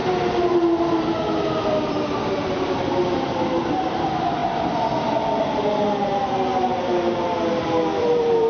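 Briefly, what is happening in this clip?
Shin-Keisei 8800 series electric train arriving at a station, its running noise growing louder as it approaches.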